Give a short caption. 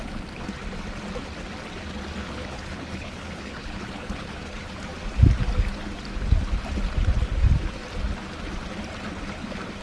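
Small garden waterfall spilling over rocks into a pond, a steady splashing trickle.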